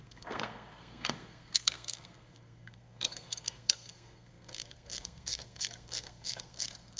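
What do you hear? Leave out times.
Socket wrench and ratchet loosening the bolts that hold the grinder pump's motor head to its motor casting.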